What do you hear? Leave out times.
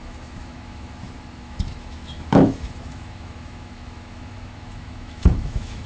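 Metal parts of a vintage carbon stack voltage regulator knocking as they are fitted back together and set on a wooden table.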